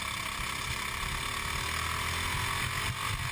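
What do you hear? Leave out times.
Modified 196cc GX200 single-cylinder four-stroke kart engine running hard under load, its revs climbing and dropping again and again as the kart laps the track.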